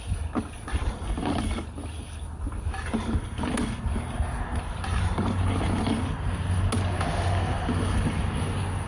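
Sewer inspection camera's push cable being fed out by hand: a steady low rumble with scattered knocks and two sharp clicks, the rumble growing stronger about halfway through.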